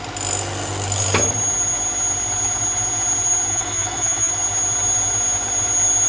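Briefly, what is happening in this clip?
CNC-converted Sieg Super X3 mill-drill running its spindle at about 800 RPM while a lathe tool turns a taper on a 6061 aluminum rod, a steady machine sound with a high-pitched whine.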